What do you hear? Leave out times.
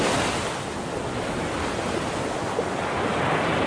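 Sea surf.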